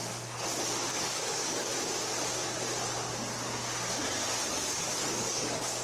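Steady rush of churning pool water, with a low steady hum underneath and splashing as a dog wades through the water.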